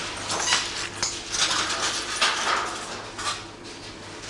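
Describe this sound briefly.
Footsteps crunching over broken glass and rubble.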